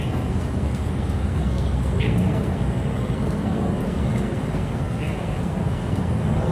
Soundscapes > Nature
Neighbourhood ambient
Neigbourhood Ambient with cars,motorcycles,birds chirping, Recorded using zoom f6 And Bp 4025 mic from audio technica
background, ambience, background-sound, ambient, ambiance, soundscape, atmosphere, general-noise